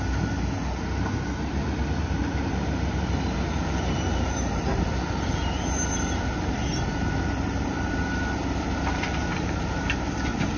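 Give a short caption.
Heavy diesel earthmoving machinery running steadily, a CAT hydraulic excavator loading a dump truck, with a reversing alarm beeping at even intervals. A few sharp knocks and clatters come as the bucket dumps rock into the truck bed.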